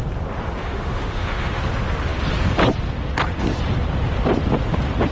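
Wind buffeting the microphone as a skier heads downhill, a steady low rumble, with the skis scraping over packed snow in several short hisses from about halfway through.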